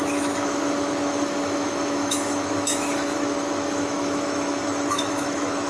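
Steady electrical hum with a faint fan-like hiss, from the induction cooktop heating oil in an empty kadai, with a couple of faint ticks about two seconds in.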